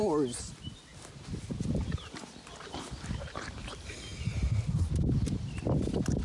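A pony eating a carrot with its muzzle right at the microphone: a run of irregular low chewing and snuffling sounds, loudest in the middle.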